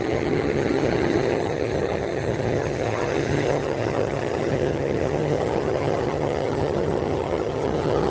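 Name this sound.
ocean waves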